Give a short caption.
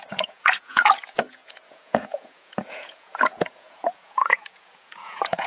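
Water sloshing and gurgling around an action camera held underwater, with irregular sharp clicks and knocks scattered throughout.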